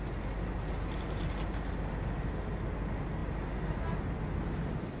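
Sightseeing catamaran's engine idling steadily while the boat is moored at the pier: a low hum under an even wash of noise, with a few faint clicks about a second in.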